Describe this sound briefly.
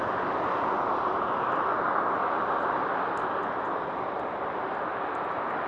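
Traffic passing on a busy main road: a lorry and cars go by in a stream.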